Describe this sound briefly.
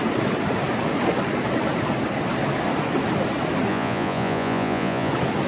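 Shallow mountain forest creek flowing over rocks: a steady, even rush and babble of water.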